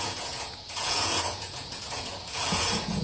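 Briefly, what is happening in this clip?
Reamer cutting out the valve guide bore in the cast-iron head of a John Deere 3 HP hit-miss engine: a rasping, ratcheting metal-on-metal sound in bursts.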